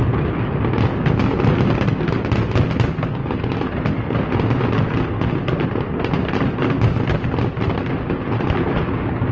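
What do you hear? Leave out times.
Large aerial fireworks display: a dense, continuous barrage of shells bursting, with deep booms and crackles overlapping without a break.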